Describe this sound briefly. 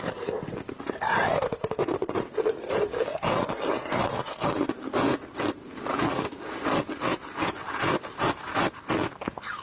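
Close-up biting and chewing of ice in passion fruit juice: dense, rapid crisp crunches and cracks, with no pause.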